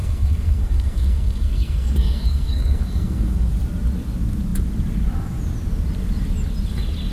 otterlo, houtkampweg, kröller-müller museum, in the park
international soundmap : social ambiences/ listen to the people in & outdoor topographic field recordings